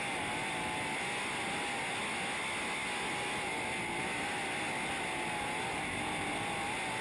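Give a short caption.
Onboard sound of a sprintcar's V8 engine running hard at racing speed, a steady, loud engine note.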